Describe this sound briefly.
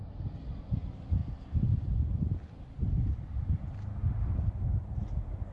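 Wind buffeting the camera microphone in uneven gusts, with footsteps on the concrete.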